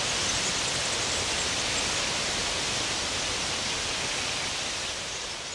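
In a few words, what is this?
ambient noise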